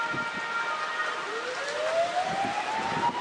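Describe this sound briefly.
Rain falling steadily.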